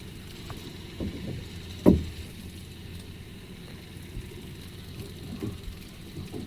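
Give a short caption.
Steady low rumble of the fishing boat's outboard motor idling.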